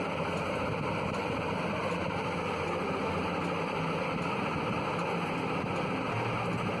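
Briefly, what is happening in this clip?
Steady background noise: an even hiss with a faint low hum under it, and no distinct events.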